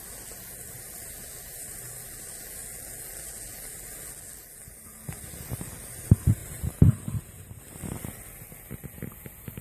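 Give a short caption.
Red-hot metal ball sizzling with a steady hiss as it sears into a block of mozzarella cheese and smokes.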